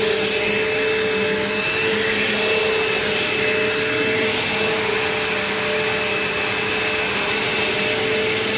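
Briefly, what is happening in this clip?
Bissell PowerForce bagged upright vacuum cleaner running on carpet as it is pushed along. A steady motor hum sits over the rush of air, swelling slightly in loudness as it moves.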